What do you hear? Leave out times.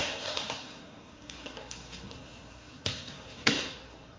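Plastic ice-freezing cooler being handled, flipped over and set down upside down on a rubber bar mat to turn out a block of clear ice. The sound is a scattering of knocks and bumps.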